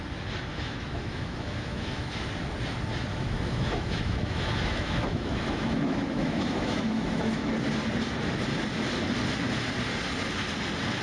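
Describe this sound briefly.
Freight train of covered hopper wagons passing close by on the nearest track.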